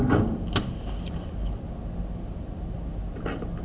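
Desk handling noise while a marker is hunted for: a single sharp click a little under a second in, then quieter handling over a steady low hum.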